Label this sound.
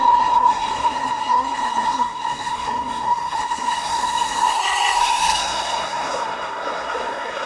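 train whistle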